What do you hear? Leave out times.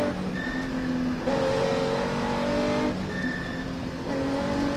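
Porsche 911 rally car's flat-six engine heard from inside the cabin, pulling hard up through the revs again and again. Each rising climb in pitch breaks off at a gearchange or lift and drops back before climbing again.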